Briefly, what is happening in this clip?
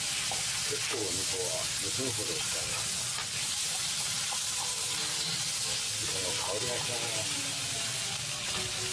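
Beef, eggplant and green pepper sizzling as they stir-fry in a frying pan, with a wooden spatula scraping and tapping against the pan as the food is turned.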